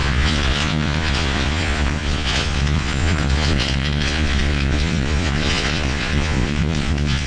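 Wind buffeting a helmet camera's microphone over the rumble of a mountain bike's tyres on a rocky dirt trail at speed, with frequent sharp clicks and rattles from loose stones and the bike.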